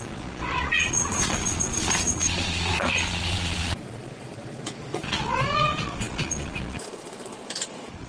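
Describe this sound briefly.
Domestic cat meowing a few times.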